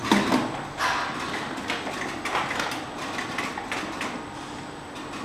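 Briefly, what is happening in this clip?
Aasted biscuit packaging line running, with a steady machine background and the pneumatic gates of its hoppers clacking open and shut as they drop biscuits into the trays.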